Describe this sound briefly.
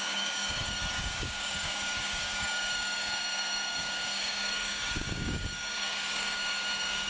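Several vacuum cleaner motors wired in parallel off a Variac run together, giving a chord of high whines at different pitches.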